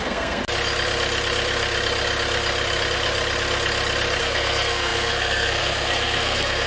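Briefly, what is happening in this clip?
Massey Ferguson diesel tractor engine running steadily while it powers belt-driven tubewell pumps, with water gushing from the outlet pipe into a concrete tank.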